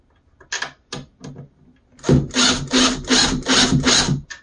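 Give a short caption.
Makita cordless impact driver driving a long screw through a metal bracket into the wooden side of a cabinet, run in a series of short bursts.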